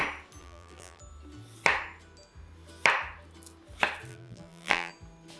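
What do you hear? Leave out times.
Ceramic kitchen knife cutting a peeled potato into chunks on a wooden cutting board.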